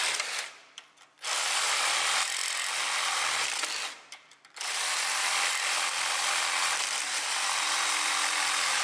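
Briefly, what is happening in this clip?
Cordless reciprocating saw cutting through the steel wire cables of a catalytic converter cable cage.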